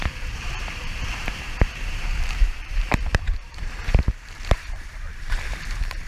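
Water rushing down a tube water slide under a rider, with a steady hiss of spray and a string of sharp knocks as the body and handheld camera bump the slide walls, picked up close on a GoPro.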